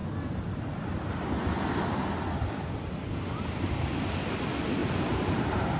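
Small sea waves breaking and washing up a sandy beach, with wind buffeting the microphone in gusts.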